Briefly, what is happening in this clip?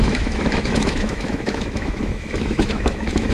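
Mountain bike rolling down a rough, technical trail: steady tyre rumble with many rattles and knocks from the bike over the terrain, and wind on the microphone.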